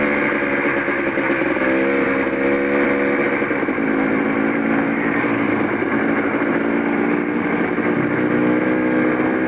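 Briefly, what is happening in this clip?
Dirt bike engine heard from on the bike, running continuously and repeatedly revving up and falling back as the rider works through the throttle and gears and picks up speed.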